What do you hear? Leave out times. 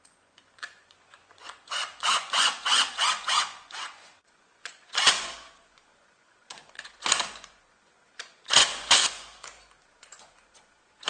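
Rapid ratcheting clicks from a screw-driving tool as the screws holding a steel floating-shelf bracket are tightened into wooden wall plugs. Two runs of quick clicks.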